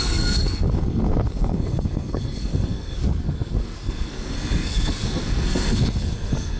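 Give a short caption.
Two CSX freight trains rolling slowly past below: a steady rumble of railcar wheels on the rails.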